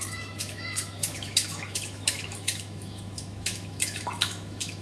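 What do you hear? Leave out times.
Sphynx kitten lapping water from a bowl.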